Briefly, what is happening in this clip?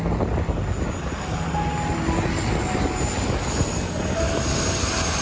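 Twin-engine propeller plane on a low landing approach, flying overhead.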